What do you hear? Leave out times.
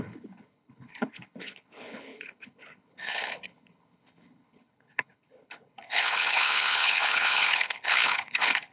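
Milwaukee cordless ratchet running in three short bursts, driving T25 Torx screws home, with small clicks and handling of tools and parts between the runs.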